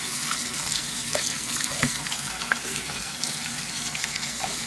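Kitchen tap running a steady stream of water onto cooked ground beef in a plastic colander in a stainless steel sink, rinsing the fat off, with a few faint clicks.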